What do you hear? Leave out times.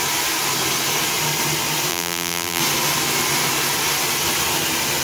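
Handheld diamond chain saw cutting into a wall.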